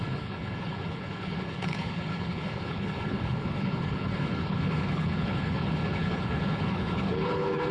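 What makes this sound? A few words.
steam whistle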